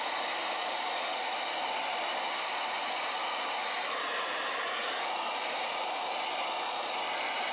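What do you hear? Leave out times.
Gas soldering torch burning steadily with a loud, even hiss as it heats copper elbow and coupling joints for sweat-soldering.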